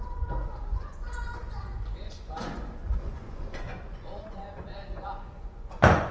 preparing food and repairing roof
Maribor, Slovenia